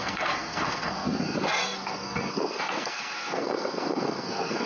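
Irregular metal clanks and knocks of steel tools and drill pipe being worked at the head of a truck-mounted borewell drilling rig, with the rig's engine running underneath.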